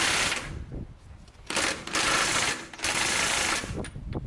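Cordless electric impact wrench hammering on a wheel lug nut in several bursts of about half a second to a second, with short pauses between them. The nut is seized and does not break loose.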